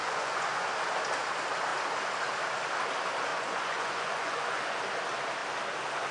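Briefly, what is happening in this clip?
Steady rushing of running water from a mountain brook, an even hiss with no breaks.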